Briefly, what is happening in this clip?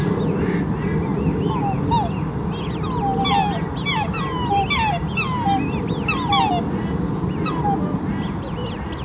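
Steady rain falling on a lake.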